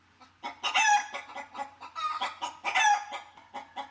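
Chickens calling: a run of loud squawking calls, each falling in pitch, with quick clucks between them.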